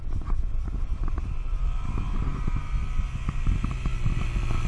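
Dirt bike engine working hard up a steep hill, growing louder as it nears, its pitch rising from about two seconds in.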